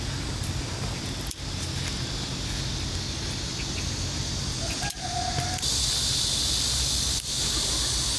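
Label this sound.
insects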